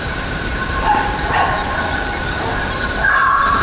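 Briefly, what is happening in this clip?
Distant petit basset griffon vendéen and basset fauve de Bretagne hounds giving tongue on a wild boar's trail: faint barks.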